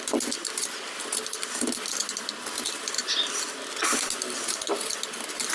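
Snap-off utility knife blade shaving down a small wooden insert set flush into a guitar neck: a run of short scraping cuts and clicks, with a few sharper strokes.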